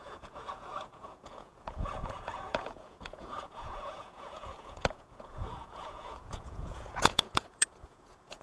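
Fishing reel being cranked to wind in line, an uneven scraping sound, with a quick cluster of sharp clicks about seven seconds in.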